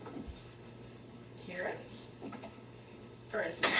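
Soft voice sounds, then a sharp clink of a spoon against a dish near the end, over a faint steady hum.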